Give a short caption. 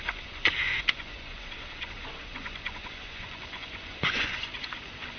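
Puppies playing with toys: scattered small clicks and knocks.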